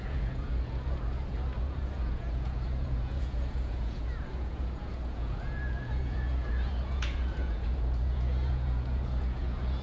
Bitan, Xindian Dist., New Taipei City - Holiday and Visitor
Holiday and Visitor
Xindian District, New Taipei City, Taiwan, 25 July 2015